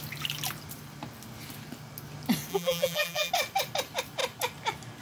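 A person laughing: a quick run of about a dozen short, pitched "ha"s starting about halfway through, after a couple of quiet seconds.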